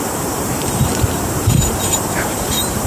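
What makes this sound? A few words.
insects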